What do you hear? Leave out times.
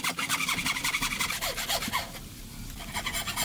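Wooden frame saw cutting through a wooden board by hand.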